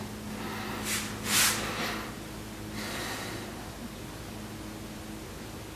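A person breathing out sharply through the nose twice, about one and one and a half seconds in, over a faint steady hum.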